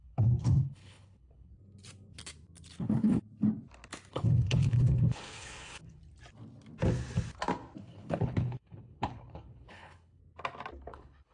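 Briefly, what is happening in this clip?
Aluminium drink bottles clinking and being set down on glass refrigerator shelves in a run of sharp clicks and knocks.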